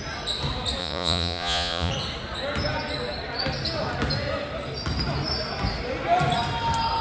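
A basketball being dribbled on a hardwood gym floor, repeated thumps echoing in a large gym, with spectators' voices talking over it.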